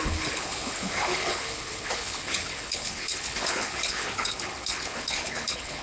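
Puris deep-frying in hot oil in a wok, a quiet sizzle. From about halfway in it carries a run of sharp crackles and light ticks as the puris are pressed and turned with a slotted spoon.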